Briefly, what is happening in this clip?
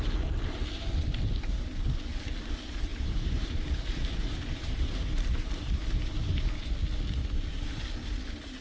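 Mountain bike ridden over a dirt cross-country trail: wind buffeting the action camera's microphone over a steady low rumble from the tyres, with frequent small clicks and rattles from the bike over rough ground.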